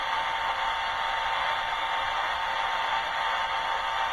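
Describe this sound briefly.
Sound decoder of an HO-scale FS D443 diesel locomotive model playing a steady diesel engine sound through the model's tiny speaker: a thin, tinny hum with a constant high whine.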